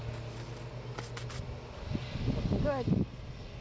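Hands smoothing soil and bark mulch around a freshly planted iris, with a few light scrapes and clicks, over a steady low hum. A woman says "good" near the end.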